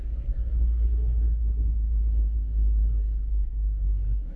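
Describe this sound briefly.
Car driving on a wet road, heard from inside the cabin: a loud, steady low rumble of engine and road noise.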